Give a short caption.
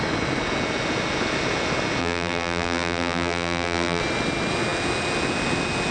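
EasyStar 2 RC model plane's brushless electric pusher motor and propeller whining steadily over a rush of airflow, heard from the camera on board the plane.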